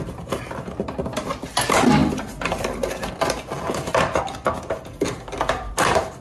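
Plastic engine cover on a Craftsman snow thrower being worked loose by hand: a run of plastic clicks, knocks and rattles against the engine and frame. The loudest knocks come about two, four and six seconds in.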